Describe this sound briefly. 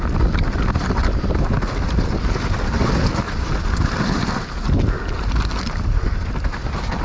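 Heavy wind buffeting a helmet-mounted action camera's microphone during a fast mountain bike descent, with the tyres crunching over loose stony dirt and the bike rattling over bumps.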